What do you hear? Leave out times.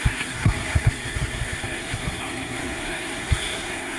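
Four-stroke Honda outboard motor running steadily as it drives an inflatable boat at speed.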